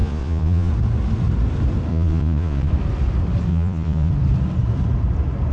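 Wind buffeting the microphone: a steady low rumble, with a faint low hum for about a second near the middle.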